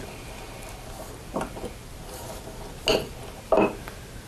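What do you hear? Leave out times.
A steel chisel and a microscope stand being handled and positioned on a wooden workbench. There are about five light clicks and knocks.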